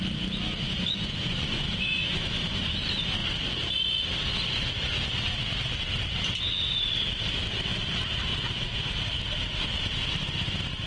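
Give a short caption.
Former JR 205 series electric commuter train running by in heavy rain: a steady low rumble mixed with steady rain noise.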